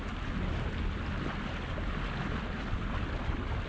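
Motor boat under way: a steady, loud mix of engine noise and wind buffeting the microphone.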